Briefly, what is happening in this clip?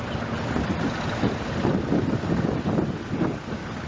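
Engines of several antique Farmall tractors running as the tractors drive slowly past one after another, a steady rapid pulsing.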